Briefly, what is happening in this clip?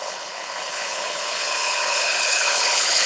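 Large electric RC scale helicopter, a Vario SA-341/342 Gazelle with a 2.36 m rotor, flying past: a steady high-pitched electric-drive whine with rotor noise.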